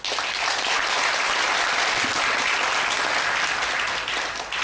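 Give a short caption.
Audience applauding.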